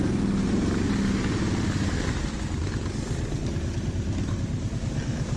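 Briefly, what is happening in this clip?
ATV engine pulling through mud, revving up and down again and again as the throttle is worked, with scattered sharp knocks in the later part.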